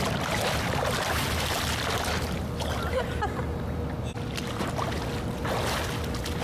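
Swimmers splashing and moving through swimming-pool water, an irregular run of splashes and sloshing.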